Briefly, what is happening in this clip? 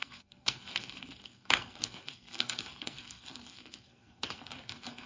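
Crinkling and crackling of something being handled and crumpled, broken by a few sharper snaps.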